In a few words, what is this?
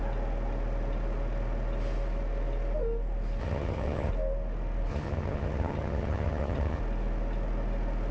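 mixer truck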